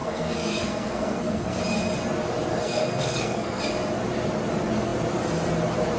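Steady machine drone with a few held tones and a few faint clicks.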